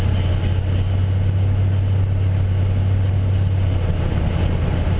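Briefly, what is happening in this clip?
2009 Mercury Grand Marquis's 4.6-litre V8 breathing through catted long-tube headers and a chambered cat-back exhaust, heard inside the cabin while cruising: a steady low exhaust drone, which the owner finds too loud.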